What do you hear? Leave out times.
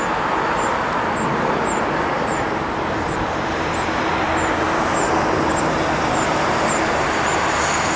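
Robinson helicopter flying overhead, a steady rotor and engine drone.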